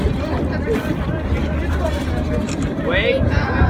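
Wind rumbling on the microphone, with onlookers' voices in the background and a voice rising briefly about three seconds in.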